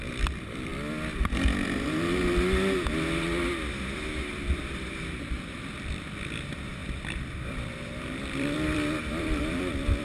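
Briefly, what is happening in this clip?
Motocross bike engine revving up and dropping back over and over as the rider accelerates and shifts through the gears, with wind noise on the helmet camera and a few sharp knocks.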